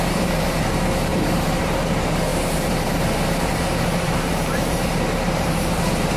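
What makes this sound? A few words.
machinery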